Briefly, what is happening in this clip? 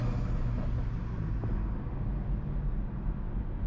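BMW M340i's 3.0-litre turbocharged inline-six heard from inside the cabin, pulling through the gears: the engine note rises in pitch, drops back at each upshift and climbs again, with quieter cruising stretches between the pulls.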